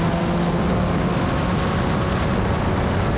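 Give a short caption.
Wind rushing over the microphone of a Benelli TNT 300 motorcycle ridden at high speed, with its parallel-twin engine droning through an SC Project exhaust underneath. The engine note rises slowly in pitch as the bike accelerates from about 110 to 140 km/h.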